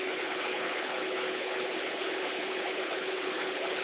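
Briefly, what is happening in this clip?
Steady, even hiss with a faint continuous hum underneath, unchanging throughout.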